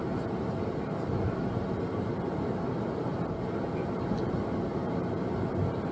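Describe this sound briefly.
Steady road and engine noise of a moving car, heard from inside the cabin.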